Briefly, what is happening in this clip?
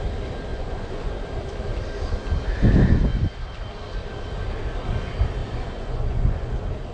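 Wind buffeting the microphone and tyre rumble from a road bike riding along a paved road, a steady uneven low rush.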